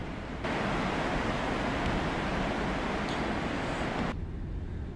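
Steady hiss of rain falling outside, stepping up louder about half a second in and dropping back abruptly near the end.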